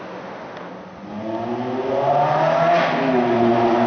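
Ferrari F430 Spider's V8 engine accelerating toward and past the listener. It starts faint, grows loud about a second in with its note climbing, then holds steady and loud.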